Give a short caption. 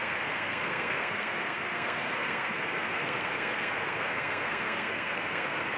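Waterfall in full flow, water pouring over a rock ledge into a pool: a steady, unbroken rush that never changes.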